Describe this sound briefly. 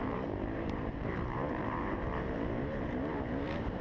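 Dirt bike engine ridden hard on a motocross track, revving up and dropping back over and over through shifts and turns, heard from a camera mounted on the bike.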